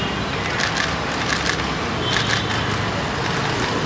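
Street ambience: a steady hiss of road traffic with a few short clicks scattered through it.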